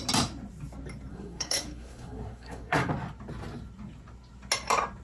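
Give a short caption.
Crockery and cutlery being handled: about ten short clinks and knocks at irregular intervals, as cups, plates and spoons are set down and moved about.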